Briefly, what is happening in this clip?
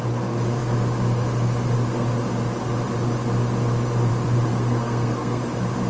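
Steady low mechanical hum from a ShopBot desktop CNC router.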